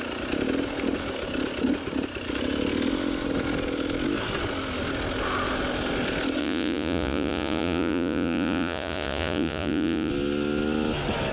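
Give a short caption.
KTM 300 XC-W two-stroke single-cylinder dirt bike engine running under load on the trail, the throttle working on and off.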